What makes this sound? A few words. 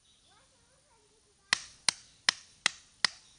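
hammer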